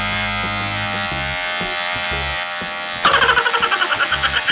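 Cordless Wahl Magic Clip hair clipper running with a BaByliss gold blade fitted without its plastic piece, at first a steady buzz. About three seconds in, a louder, rapid rattling chatter of about eight pulses a second sets in: the loose-fitting blade clattering because the plastic piece is missing.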